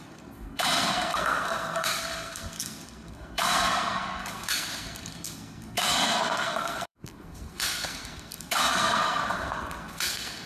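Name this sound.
toy gun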